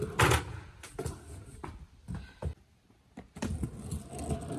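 Stunt scooter wheels rolling over pavement with a low rumble, broken by a loud sharp clack about half a second in and a few lighter clicks of the scooter on the ground; the rolling fades for a moment around the middle and then picks up again.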